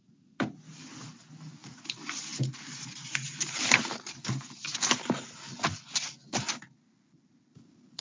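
Close rustling and crinkling with many sharp crackles, starting about half a second in and lasting about six seconds, then a short click near the end.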